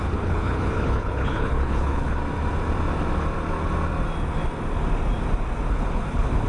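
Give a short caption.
Yamaha R15 v2 motorcycle under way: its single-cylinder engine running steadily, mixed with a constant low wind rumble on the rider's microphone.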